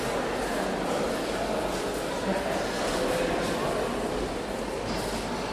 Sitting on the benches on the ground floor of the stairwell to Level 3, outside 'Samson and the Philistines'.
Tascam DR-40 with internal mics, X position